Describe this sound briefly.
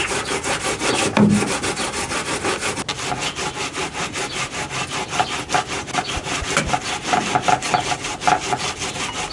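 Fast, steady scraping of a knife working fish on a wooden block and a hand grater rasping, broken by several sharp knocks of a cleaver striking the block.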